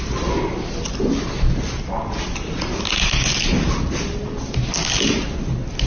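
Close-up eating sounds: two short bursts of crunching and tearing as beef is bitten and chewed, about three seconds in and again about five seconds in.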